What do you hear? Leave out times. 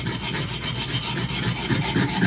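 Steel knife blade being ground on a 400-grit super vitrified diamond water stone.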